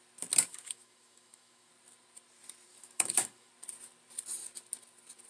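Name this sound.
glue gun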